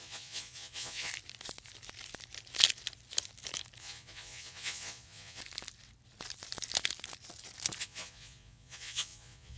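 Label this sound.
animal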